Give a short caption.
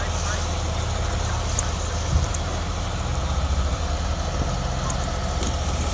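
Diesel engine running steadily at a concrete pour, a constant low rumble typical of a concrete pump truck's engine driving the pump.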